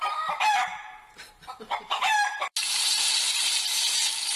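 Rooster crowing and chicken clucking that cut off abruptly a little under three seconds in, leaving a steady hiss.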